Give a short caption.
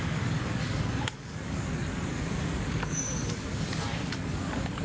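A steady low rumble of background noise.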